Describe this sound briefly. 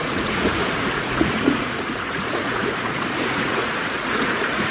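Small waves lapping steadily on a lake shore, an even wash of water.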